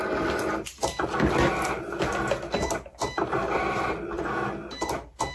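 Cricut cutting machine running a cut in wood veneer: the carriage and roller motors whirr steadily as the blade head and mat move, with brief pauses about every two seconds as it changes direction. It goes over the cut several times at high pressure to get through the wood.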